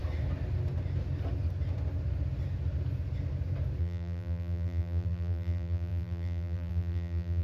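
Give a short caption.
GE Dash 8-32BWH diesel locomotive's 12-cylinder prime mover running steadily, heard from right behind the engine, over the rumble of wheels on rail and a regular light ticking.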